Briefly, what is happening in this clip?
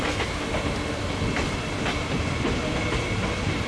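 Double-deck Omneo Premium electric train running along the station tracks: a steady rumble with wheels clicking over rail joints and a faint whine that slowly rises in pitch.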